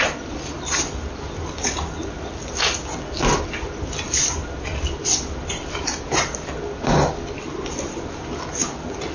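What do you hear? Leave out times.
Soft, sticky bread dough being kneaded by plastic-gloved hands on a wooden board.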